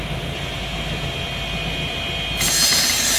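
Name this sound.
table saw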